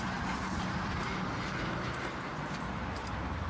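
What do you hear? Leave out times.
Road traffic.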